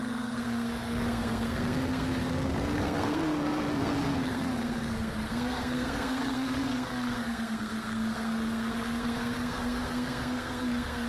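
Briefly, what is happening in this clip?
Brushless motors and propellers of an Armattan CF258 FPV quadcopter in flight, heard through its onboard camera: a loud, steady buzzing whine whose pitch wavers up and down with the throttle.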